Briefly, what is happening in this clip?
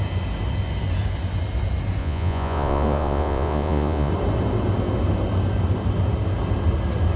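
Floatplane engine and propeller droning steadily, heard from inside the cabin.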